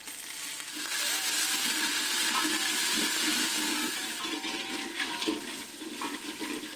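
Ginger-garlic paste sizzling as it hits hot oil and golden fried onions in a metal pot, stirred with a ladle. The sizzle swells about a second in and eases off near the end.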